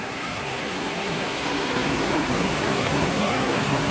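Sea surf breaking on a sandy beach: a steady rush of water noise that swells louder over the first two seconds, then holds.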